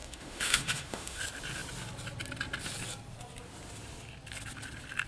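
Cord scraping and rustling against a dried calabash gourd as it is threaded through the gourd for a berimbau resonator, with dry scratching in several short spells.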